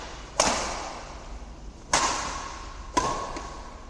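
Badminton rally: rackets striking the shuttlecock three times, a second to a second and a half apart, each hit echoing in the large hall.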